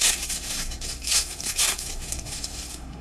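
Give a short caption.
Trading-card pack wrapper being torn open and crinkled.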